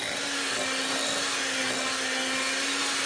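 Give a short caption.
Electric hand mixer running at a steady pitch, its twin beaters churning thick sweet tamale masa in a glass bowl.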